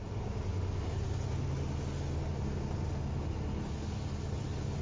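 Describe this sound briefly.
Truck engine drone and road noise heard inside the cab while driving in heavy rain, the engine note rising slowly; a high hiss swells in and out over it.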